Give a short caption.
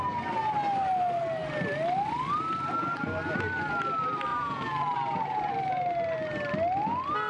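Ambulance siren on a slow wail: each cycle climbs quickly.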